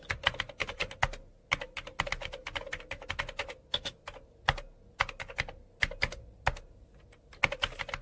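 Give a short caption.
Typing on an Apple MacBook laptop keyboard.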